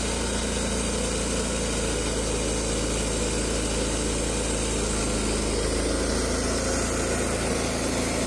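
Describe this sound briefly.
Portable band sawmill's engine running steadily as the saw head travels along the log.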